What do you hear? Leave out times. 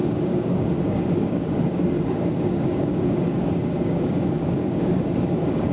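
Steady cabin noise of a Boeing 737-8200 in flight, heard inside the cabin at a window seat over the wing: the even, low rush of its CFM LEAP-1B engines and the airflow over the fuselage.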